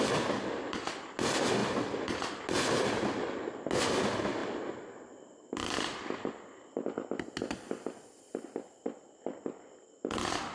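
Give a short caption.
A 22-shot consumer firework cake, Winda's Neon Orange, firing its shots one after another.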